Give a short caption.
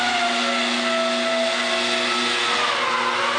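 Magnetic drill boring a bolt hole through the steel of a tractor bucket. The motor runs steadily, with a higher whine that sags and rises in pitch as the cutter bites.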